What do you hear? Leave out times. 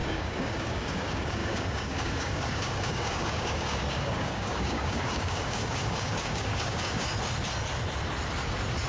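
Container wagons of a long freight train rolling past, wheels clacking rhythmically over the rail joints over a steady rumble.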